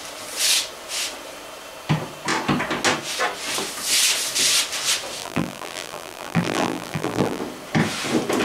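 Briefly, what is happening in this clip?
Metal side panel of a PC tower case being fitted and pushed into place: scraping and rubbing with a string of irregular knocks and clicks, the sharpest knock late on.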